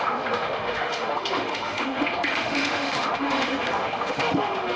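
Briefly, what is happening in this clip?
Pot boiling on a gas stove: a steady bubbling hiss.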